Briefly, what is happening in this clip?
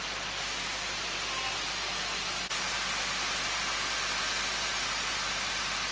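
Steady hiss of a fire hose spraying water onto charred, collapsed roof timbers.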